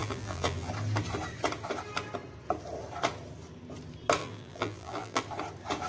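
Wooden spatula stirring and scraping soybean flour into just-boiled water in a pan, knocking against the pan in irregular clicks and taps as the dough is mixed.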